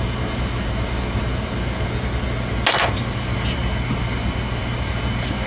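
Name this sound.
metal tool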